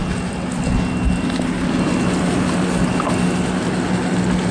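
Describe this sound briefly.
Scattered clicks and knocks of hands working the plugs, an extension cord and a remote on/off switch of a shop vacuum that stays off because its own power switch is not turned on. Under them, a steady low hum and a wind-like rumble.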